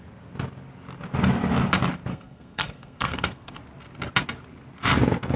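Metal parts of an XLR plug being fitted back together by hand: a string of light clicks and short scraping, rattling bursts of handling, the longest about half a second in and near the end.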